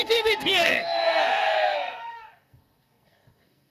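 A man's loud preaching voice over a microphone PA, running into a long drawn-out shout that fades away about two and a half seconds in.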